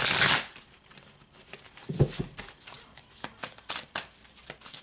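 A deck of tarot cards being shuffled by hand: a loud riffle of cards flicking off the thumb at the start, then a run of light clicks and slaps as the cards are shuffled overhand, with a soft thump about two seconds in.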